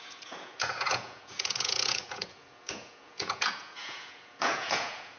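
Ratchet wrench clicking in a quick run of about a dozen clicks as the spray gun's lock nut is tightened, among sharp single metal clicks and knocks of tools on the gun.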